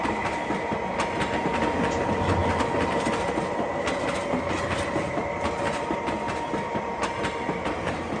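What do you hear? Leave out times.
00 gauge model goods train running along the track: a steady electric motor whine with many small clicks as the wagon wheels cross the rail joints.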